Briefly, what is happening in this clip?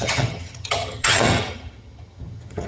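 Lee LoadMaster progressive reloading press being worked by hand: a series of short metallic clunks and clicks, about seven in all.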